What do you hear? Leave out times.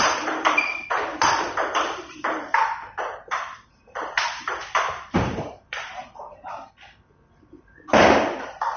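Table tennis rally: the ball knocking off the paddles and bouncing on a Stiga table in quick runs of sharp clicks.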